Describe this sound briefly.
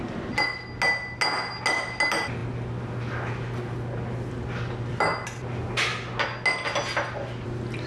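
Metal spoon and forks clinking and scraping against a stainless steel saucepan and dishes.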